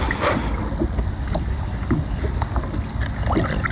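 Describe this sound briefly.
Landing net splashing in the water beside a boat as a hooked fish is scooped into it, with water lapping and small clicks.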